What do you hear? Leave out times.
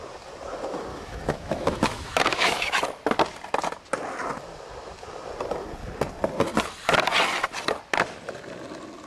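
Skateboard wheels rolling in repeated swells, broken by sharp clacks of the board popping and landing several times over.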